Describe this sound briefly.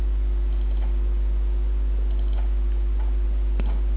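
Computer mouse clicking in about four short double-click bursts, over a steady low electrical hum.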